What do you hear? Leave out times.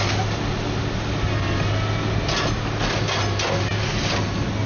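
Track maintenance machines on a tie replacement gang running with a steady low diesel hum.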